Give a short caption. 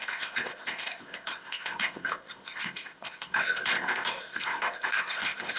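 A kitten rubbing and bumping its fur against the microphone at very close range.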